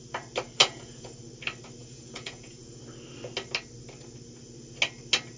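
Scattered sharp clicks and taps, about nine in all and some in quick pairs, as a bicycle pedal is spun into the crank arm threads by hand and a wrench knocks against the pedal and crank, over a faint steady hum.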